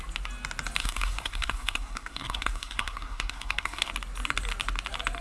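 Fast, continuous typing on a 60% mechanical keyboard with a 3D-printed case, PLA half-plate, Gateron Oil King switches with cream stems and GMK keycaps, each keystroke a quick click, with a sound the builder calls "pretty nutty". The typing briefly thins a little past one and a half seconds in.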